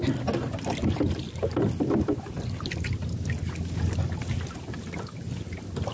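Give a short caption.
A set gill net being hauled hand over hand into a small wooden boat: wet mesh rustling and water splashing off it.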